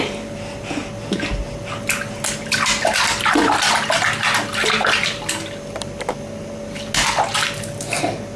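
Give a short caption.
A baby splashing and slapping his hands in bubbly bathwater in a kitchen sink, in several irregular flurries of splashes.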